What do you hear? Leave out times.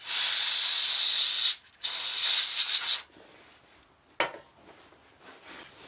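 A 1/2-13 bottoming tap being worked back out of a freshly threaded hole in a steam-engine cylinder casting, giving a run of small clicks and scrapes.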